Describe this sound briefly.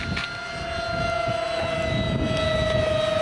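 Twin 70 mm electric ducted fans of a radio-controlled A-10 model in flight, a steady whine that sinks slightly in pitch.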